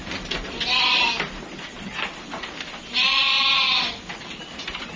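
Dorper-cross sheep bleating twice: a short bleat about a second in, then a longer, louder one around the third second. Faint clicking and rustling can be heard between the calls.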